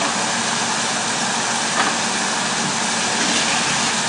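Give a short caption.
Mushroom and onion sauce sizzling steadily in a hot cast-iron skillet.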